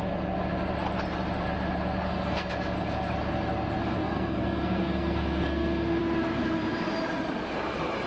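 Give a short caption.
Two DR class 120 diesel locomotives, each with a Kolomna 14D40 two-stroke V12 engine, running as they approach with a freight train. Their steady drone grows louder until they pass.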